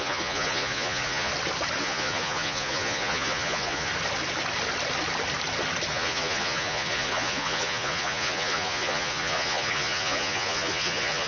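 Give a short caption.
Background soundtrack of steady rushing, stream-like flowing water.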